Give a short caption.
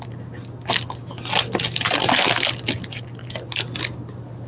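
Shiny trading-card pack wrapper crinkling and crackling in the hands as the pack is torn open and the cards are pulled out.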